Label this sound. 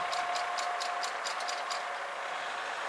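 crossing bell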